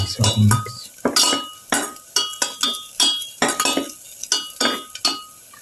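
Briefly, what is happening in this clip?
Perforated spatula stirring garlic in a metal pan, a quick run of clinks and scrapes with the pan ringing briefly after each. It comes in three spells with short pauses between.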